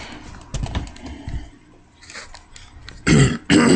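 A man coughing twice near the end, two short loud coughs, after a few light clicks and knocks of handling.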